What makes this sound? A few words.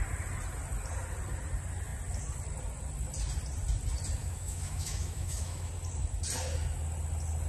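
carabiner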